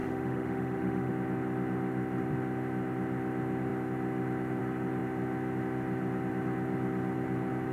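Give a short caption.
Steady electrical mains hum, a buzz made of a stack of even tones.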